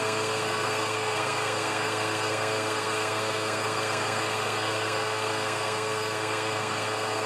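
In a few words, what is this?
lawn mower engine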